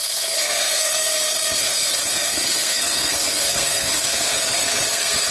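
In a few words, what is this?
angle grinder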